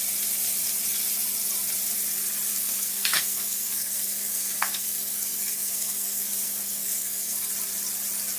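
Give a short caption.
Needlefish frying in hot oil in a pan, a steady sizzle over a low steady hum.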